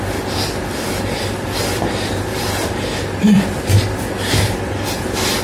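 A man breathing hard through his nose and mouth in quick, rhythmic breaths while doing push-ups, with one short low sound about three seconds in.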